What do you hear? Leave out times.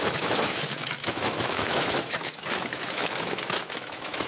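Lump charcoal poured from a paper bag into a ceramic kamado's firebox.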